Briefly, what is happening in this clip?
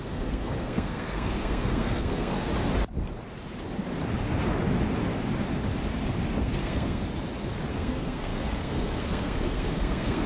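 Whitewater rapids rushing and splashing right at a kayak-mounted camera, water and spray washing over the microphone.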